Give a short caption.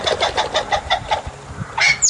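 Male ring-necked pheasant calling.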